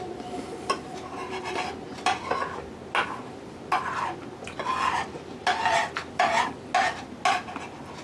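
Cutlery clicking and scraping against a plate while pancake is cut and eaten, in scattered sharp clinks, the loudest near the end.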